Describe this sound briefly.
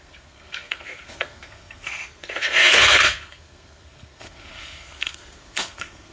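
A person laughing hard in rapid bursts, with higher wavering voice sounds in between.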